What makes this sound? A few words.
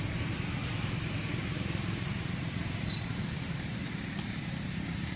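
insects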